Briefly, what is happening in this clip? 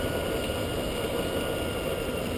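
EZGO RXV golf cart driving along a path.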